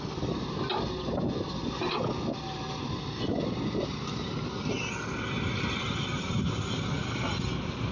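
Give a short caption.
Matador Shantui crawler excavator's diesel engine running steadily as it digs wet earth, with many sharp clanks and knocks from the bucket and boom linkage.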